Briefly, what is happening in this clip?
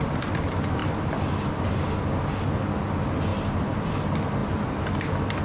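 Aerosol spray-paint can hissing in many short bursts, laying paint over bare, freshly ground steel to keep it from rusting.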